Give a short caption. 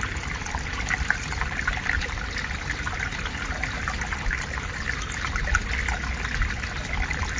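Small mountain stream trickling steadily into a shallow rock pool, a faint, even rush of running water with small splashes.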